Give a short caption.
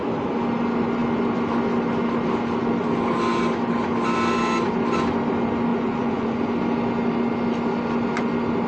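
Hydraulic rock-drill rig running as its drill mast is swung upright and set in position before drilling.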